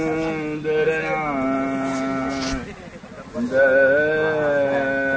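A voice holding long, drawn-out wailing notes that waver and slide downward, in two long stretches with a short break just after the middle.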